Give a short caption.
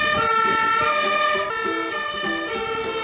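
Two-tone siren of a Magirus aerial-ladder fire engine.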